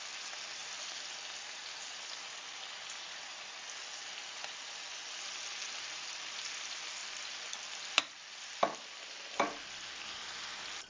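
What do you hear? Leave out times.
Chicken, broccoli and cauliflower frying in a pan with a steady sizzle, with a few sharp clinks of serving tongs against the pan.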